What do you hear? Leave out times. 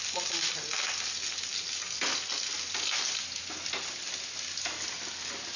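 Minced garlic sizzling in hot oil in a frying pan, stirred and scraped around with a wooden spatula.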